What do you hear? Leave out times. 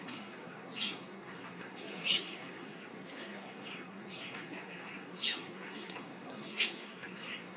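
Budgerigars chirping and squawking in short, scattered calls.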